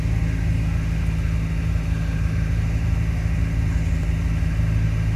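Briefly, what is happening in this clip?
Small passenger boat's engine running steadily, heard on board: a loud, even, low drone.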